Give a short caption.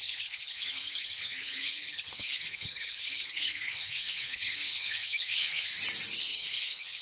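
Small caged parrots chirping and twittering in a dense, unbroken high-pitched chatter.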